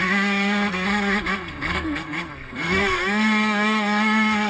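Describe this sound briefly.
Suzuki RM85 two-stroke dirt bike engine revving hard.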